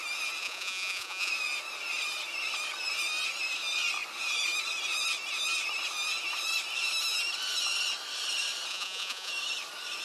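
Peregrine falcon chicks begging for food with continuous, overlapping high-pitched calls that pulse without a break while an adult feeds them.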